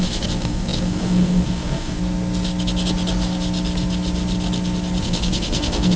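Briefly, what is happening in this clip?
Cotton swab dampened with turpentine rubbing back and forth over pastel on paper to blend and smear the colour: a soft, scratchy scrubbing in several spells, over a steady electrical hum.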